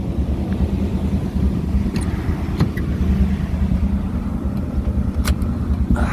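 Dodge pickup's 318 V8 engine idling steadily, with a sharp click about five and a half seconds in and a short rustle near the end.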